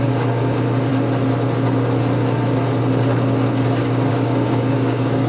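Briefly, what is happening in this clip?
Geared metal lathe running, its motor and headstock making a steady hum with a few light ticks.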